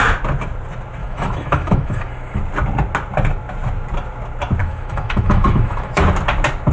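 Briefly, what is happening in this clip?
Plastic VHS player casing and its circuit board being handled and pried apart by hand: irregular knocks, clicks and rattles, with a few sharp clicks.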